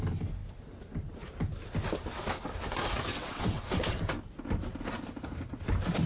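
Rustling and handling noises from a paper delivery packet being searched through, with two short, louder rustles about three and four seconds in.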